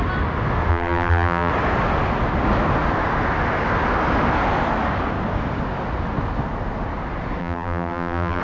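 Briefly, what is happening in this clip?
City road traffic: car engines and tyres running on a wide road.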